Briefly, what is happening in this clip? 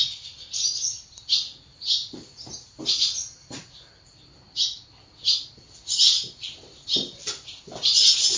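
Small birds chirping: a dozen or so short, irregular high chirps.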